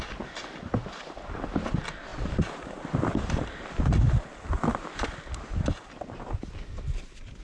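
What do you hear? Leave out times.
Skis and poles crunching and knocking on packed snow in a steady run of strides.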